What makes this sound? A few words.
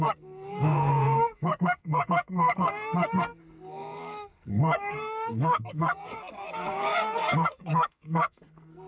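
goose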